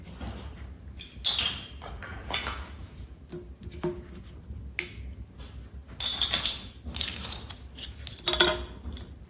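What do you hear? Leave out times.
Wooden base-ten blocks (hundred flats and ten longs) set down one after another on a paper mat over a hard tabletop: scattered knocks and light clinks.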